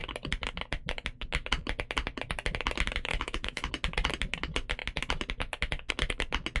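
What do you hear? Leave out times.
Continuous fast typing on a Momoka Zoo65 mechanical keyboard fitted with Silver Bullet Morandi frankenswitches, an FR4 plate and PBT keycaps: a dense run of keystrokes.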